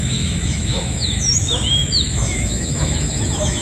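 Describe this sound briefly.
Outdoor evening ambience: many birds chirping and calling with short repeated trills, over a steady high insect hum and a faint low background rumble.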